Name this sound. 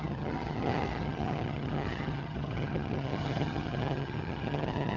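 motorcycle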